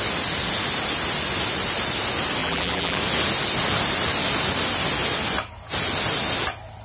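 Pressurised steam hissing loudly and steadily out of a pressure-cooker steam generator as its lid valve is opened. It cuts out briefly about five seconds in, comes back, and stops about a second later.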